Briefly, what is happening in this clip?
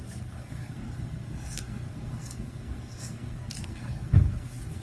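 Scissors snipping through a gel shoe insole in a few sparse, faint cuts, trimming it to size.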